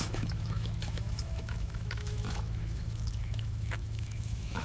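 Wet squelching and scraping of a chilli-marinated scad being pushed into a bamboo tube by hand, a scatter of short sounds, the loudest just after the start. A steady low hum runs underneath.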